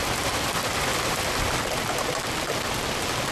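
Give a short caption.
Recorded steady rain added as background, an even hiss of rainfall with fine, scattered drop patter.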